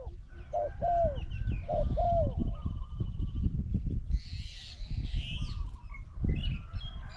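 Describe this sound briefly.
Spotted doves cooing in long repeated series of low, arching notes: a caged decoy calling to lure a wild dove. Small birds chirp faintly, and a low wind rumble sits on the microphone.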